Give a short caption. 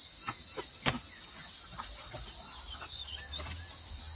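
Steady, high-pitched drone of insects, with scattered light clicks and knocks beneath it.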